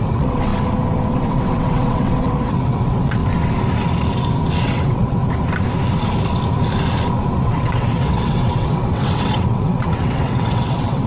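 Asphalt rake scraping through infrared-heated, softened asphalt as the patch is scarified and broken up. The scrapes come as strokes about every two seconds, with a few sharp clicks, over a steady low machine hum.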